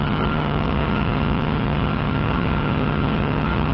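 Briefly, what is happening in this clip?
Radio-controlled helicopter's motor and rotor running steadily: a loud, constant whine of several held tones with no change in speed.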